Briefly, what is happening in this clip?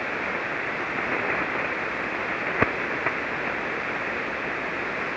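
Shortwave receiver hiss on the 40-metre amateur band in single-sideband mode: a steady rushing band noise through the radio's speaker, dulled at the top by the receiver's filter, with a few short static pops.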